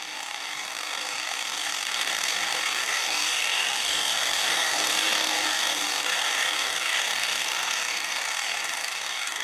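Angle grinder motor running on a 220 V voltage speed controller, its whine rising in pitch and loudness over the first four or five seconds as the speed is brought up, then falling again as it is slowed back down.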